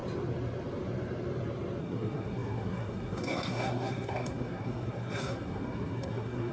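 A few light clinks of a plate and a cooking utensil against each other and the stovetop, clustered about three to five seconds in, over a steady hiss and low hum.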